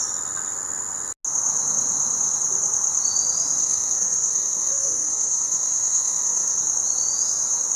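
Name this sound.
insects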